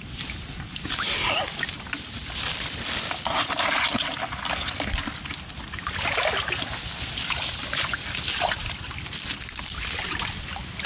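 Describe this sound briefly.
Scattered splashes, squelches and clicks of hands working in shallow mangrove mud and water and handling live mud crabs and a plastic bucket of crabs, over a steady low wind rumble on the microphone.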